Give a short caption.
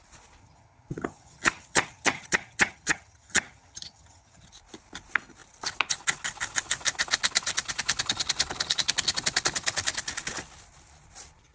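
Kitchen knife chopping scallions and ginger on a bamboo cutting board.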